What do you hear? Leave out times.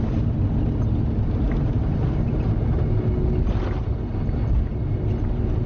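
Cabin noise of a Boeing 747-400 rolling out on the runway after landing: a steady low rumble from the wheels and engines with a steady hum.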